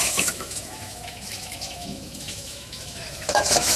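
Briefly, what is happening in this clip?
Water poured by hand from a plastic mug onto potted soil and from a steel bowl into the mug.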